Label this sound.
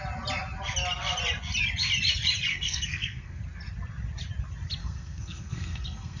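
bird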